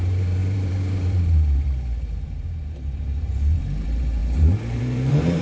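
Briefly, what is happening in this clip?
Car engines revving in a series of blips at standstill on a drag-strip start line.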